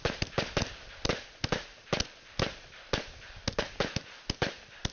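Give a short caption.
A 70-shot compound firework cake firing in rapid succession.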